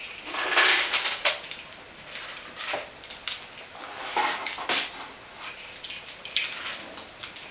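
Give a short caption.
Bichon Frisé puppies play-fighting on a hard floor: irregular scuffles, taps and clatters.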